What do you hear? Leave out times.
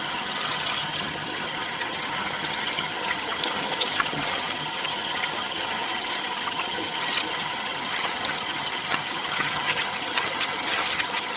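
Water running steadily from a garden hose and splashing over a person's shoulders and back onto the ground, with a few faint knocks.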